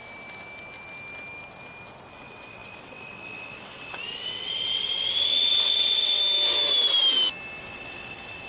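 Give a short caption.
High whine of a 90mm electric ducted fan on a radio-control L-39 jet in flight.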